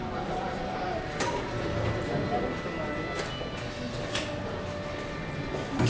Perugia, Italy - inside the supermarket